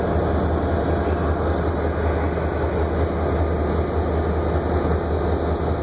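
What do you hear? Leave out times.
Diesel-electric locomotives running at close range: HLCX GP38-2's non-turbocharged 16-cylinder EMD two-stroke engine and the coupled unit give a steady low drone, with wheel and rail noise as the consist shoves.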